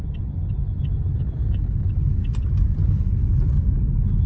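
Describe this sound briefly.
Taxi car on the move, heard from inside the cabin: a steady low rumble of road and engine noise.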